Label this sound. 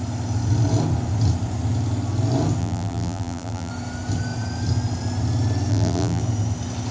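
engine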